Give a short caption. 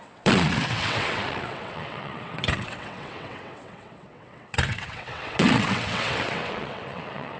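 Fireworks display: aerial shells bursting overhead with about eight sharp bangs at irregular intervals.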